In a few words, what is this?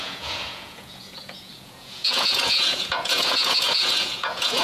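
small engine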